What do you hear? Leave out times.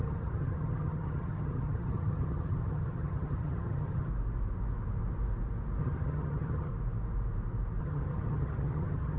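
Audi A1 1.6 TDI diesel engine and tyre noise while cruising at expressway speed: a steady low drone.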